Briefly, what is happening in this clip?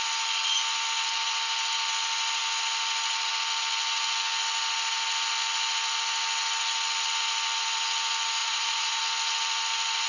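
Metal lathe running while turning a small brass-coloured spacer: a steady, high machine whine with a constant note.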